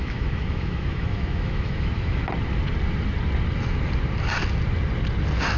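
Low, uneven rumble of wind on the microphone, with a sharp click a little over halfway through and two short rustling scrapes near the end as hands handle a small fish and the hook.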